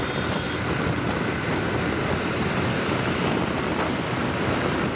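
Steady wind rush on the microphone of a moving sport motorcycle, with the bike's engine running underneath.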